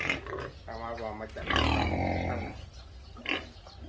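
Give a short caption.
Domestic pigs grunting and squealing in a series of short calls.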